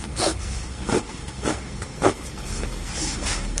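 Steel calligraphy nib of a fountain pen (0.8 mm) scratching faintly across paper in several short strokes.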